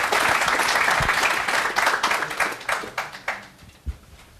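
Audience applauding. The clapping thins out and dies away about three seconds in.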